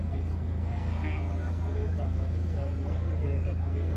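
A steady low drone of an idling car engine, most likely the 2005 Volkswagen Polo sedan's 1.6 flex four-cylinder, with a crowd's chatter in the background.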